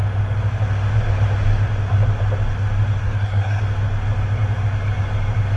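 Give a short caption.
Tow vehicle driving with a boat trailer behind it: a steady low engine hum and road noise.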